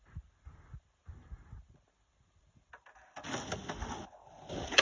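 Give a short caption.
Skateboard wheels rolling over wooden plank boards, getting louder as the board comes closer, with quick clacks as the wheels cross the plank joints.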